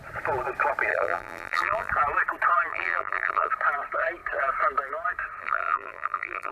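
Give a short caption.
Single-sideband voice of a distant amateur station heard through the HF transceiver's speaker: narrow, thin speech with static.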